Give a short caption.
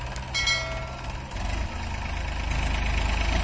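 New Holland 3600 Plus tractor's three-cylinder diesel engine running at low revs.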